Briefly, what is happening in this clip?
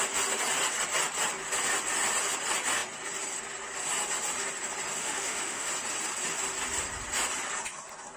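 Schulz FSB16 bench drill press running, its bit boring into hardwood with a steady hum and rough cutting noise.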